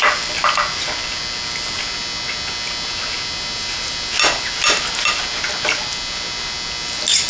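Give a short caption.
Carving knife and fork slicing a roasted ham on a ceramic platter, clinking and scraping against the plate in several short bursts of clicks.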